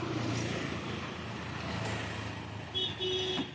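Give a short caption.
Street traffic running steadily.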